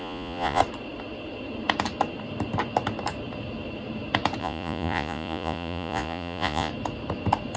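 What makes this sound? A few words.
remote control buttons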